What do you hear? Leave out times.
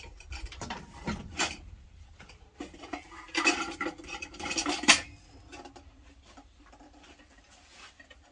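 Metal pots, bowls, lids and utensils clattering and clinking as they are unpacked from a basket and set down on wooden boards, in scattered knocks.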